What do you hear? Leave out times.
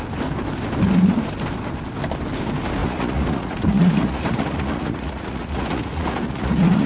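Heavy rain falling on a vehicle's roof and windows, heard from inside the cabin as a steady patter of drops.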